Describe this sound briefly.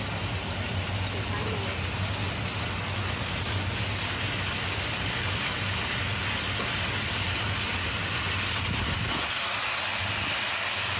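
Wild boar meat and asparagus sizzling in a hot wok while being stir-fried, a steady hiss.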